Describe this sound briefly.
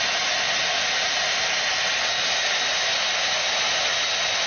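Handheld hair dryer blowing steadily.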